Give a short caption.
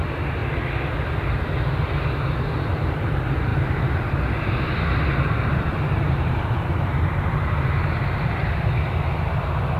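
Airbus A319CJ's twin CFM56 turbofan engines running steadily at taxi power, a continuous jet noise with a deep rumble underneath.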